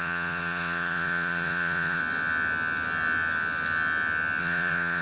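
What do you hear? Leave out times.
Red electric beard clipper running with a steady buzz while it trims the mustache.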